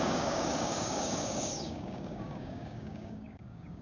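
The 70mm 12-blade electric ducted fan of a foam F-16 RC jet whining loudly at high throttle on its takeoff run. Less than two seconds in, the whine falls away sharply and gives way to much quieter outdoor background.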